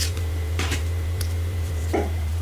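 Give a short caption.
A few faint, short scrapes and ticks of playing-card-sized oracle cards being slid and moved through a deck by hand.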